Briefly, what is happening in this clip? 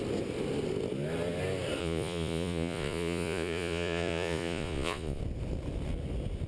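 A gas dirt bike's engine revving just ahead.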